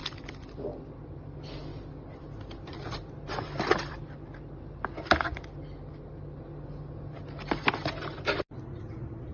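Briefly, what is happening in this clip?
Kraft paper pouches crinkling and rustling as they are handled, in several short bursts, over a steady low hum.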